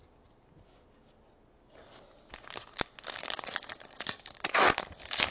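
Foil trading-card pack being torn open by hand: crinkling of the wrapper and a run of sharp rips starting about two seconds in, the loudest rips near the end.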